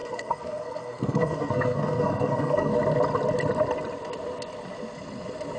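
Underwater recording of air bubbling and crackling up from Sea Trek diving helmets' air exhaust, over a steady hum. The bubbling swells about a second in and eases off near the end.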